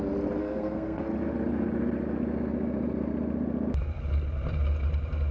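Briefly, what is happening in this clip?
Kawasaki VN900 cruiser's V-twin engine running on the move, with road and wind noise.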